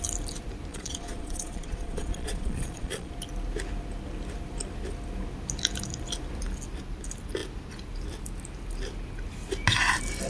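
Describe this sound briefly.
Close-up chewing and lip smacking of a mouthful of chickpea curry and rice, faint.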